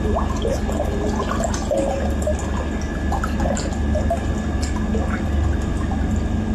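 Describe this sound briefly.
Water pouring from a plastic bottle's spout into a glass bowl already holding water.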